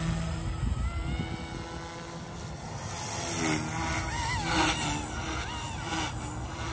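Blade 150S micro RC helicopter flying, its motor and rotors giving a thin steady whine that bends up and down in pitch as it manoeuvres, most busily about halfway through, over a low rumble.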